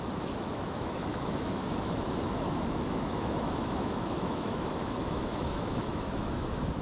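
Surf washing steadily onto the beach, with wind buffeting the microphone.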